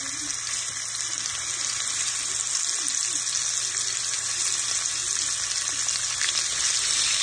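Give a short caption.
Seasoned shrimp sizzling as they fry in hot oil in a frying pan.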